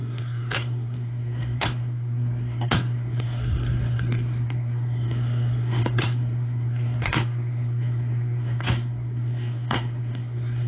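Baseball cards being flipped through one at a time, each card sliding off the stack with a sharp snap about once a second, over a steady low hum.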